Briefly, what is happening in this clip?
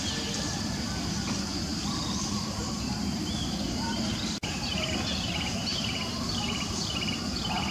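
Outdoor ambience: a steady, high-pitched drone of insects.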